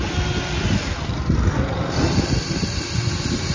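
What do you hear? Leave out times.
Huina 593 RC model excavator at work: irregular scraping and knocking of the bucket in loose material over a hiss.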